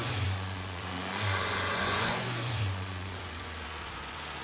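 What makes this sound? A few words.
car engine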